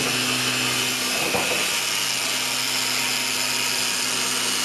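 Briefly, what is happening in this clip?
Small handheld electric orbital sander-polisher with a round pad whirring steadily against a frosted plastic headlight lens, over a steady high hiss.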